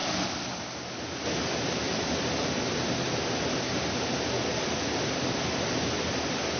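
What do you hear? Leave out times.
Steady rush of water from a waterfall and its rocky stream.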